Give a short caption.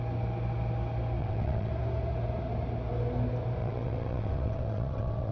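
Cabin noise aboard an MTR Airport Express Adtranz-CAF A-Train electric train pulling out of the station and gathering speed: a low rumble of running gear on the track under steady electric drive tones.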